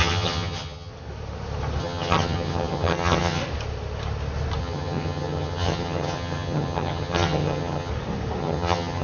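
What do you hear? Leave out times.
Caterpillar 336F hydraulic excavator demolishing a wood-frame house: its diesel engine runs steadily while the bucket and thumb break into the structure.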